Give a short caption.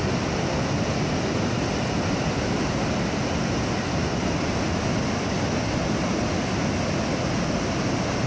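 Kegon Falls and the cascading river below it: a steady, even rush of falling and tumbling water.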